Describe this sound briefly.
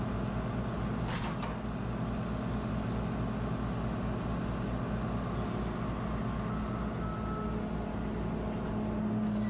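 Tractor engine running steadily, powering a sawmill through its PTO.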